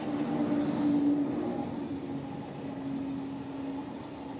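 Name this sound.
train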